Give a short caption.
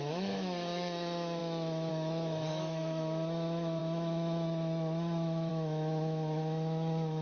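Freshly rebuilt and ported Husqvarna 385XP two-stroke chainsaw cutting through a large log at full throttle.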